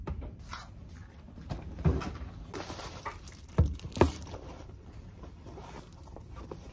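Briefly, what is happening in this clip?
Rustling and knocking of belongings being packed into a canvas backpack on a table.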